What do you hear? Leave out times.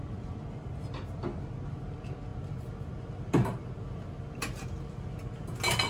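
Stainless steel bowls and a metal container handled on a kitchen counter: a few scattered clinks and knocks.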